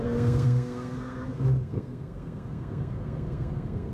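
Nissan GT-R R35's twin-turbo V6 and road noise heard inside the cabin at speed, with two louder surges in the first two seconds, then steady. The car is running in limp mode at about 10 psi of boost.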